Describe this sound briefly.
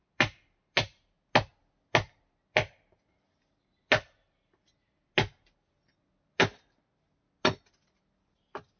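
A hand tool striking wood again and again.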